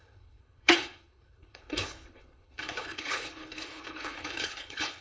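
A sharp knock about a second in and a second one at two seconds, then a dense clatter of rapid clicks and rattles as copper wire is handled at a plastic jug.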